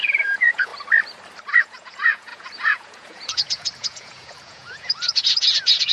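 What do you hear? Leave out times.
Female white-rumped shama (murai batu) calling: phrases of quick chirps and whistled glides.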